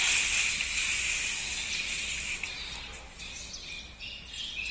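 Newspaper rustling as a hand handles the sheet, loudest in the first second and fading, with faint high chirps behind it.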